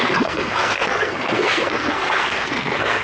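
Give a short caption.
Lagoon water sloshing and lapping in small, irregular splashes, with no steady tone.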